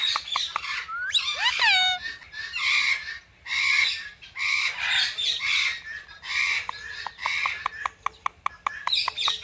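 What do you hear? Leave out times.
Rose-ringed parakeet calling rapidly.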